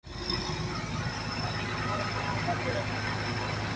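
The diesel engine of a 1993 John Deere 750B crawler dozer, running steadily with an even low hum.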